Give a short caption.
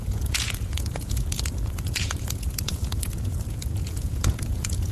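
Wood fire burning, crackling with frequent sharp pops, a few of them louder, over a steady low rumble.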